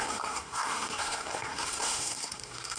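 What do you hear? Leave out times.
Hands stretching and pressing glossy slime and handling small zip pouches over a glass dish: irregular sticky crackles and crinkles, with a few louder ones.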